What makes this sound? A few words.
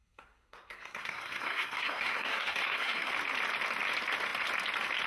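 audience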